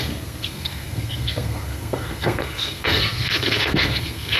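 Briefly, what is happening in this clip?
Sheet of paper being folded and creased by hand: irregular soft rustles and crinkles, with sharper crackles scattered throughout.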